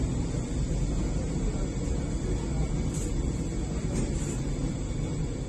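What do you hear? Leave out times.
Steady low rumble of bakery machinery around a rotating flatbread oven.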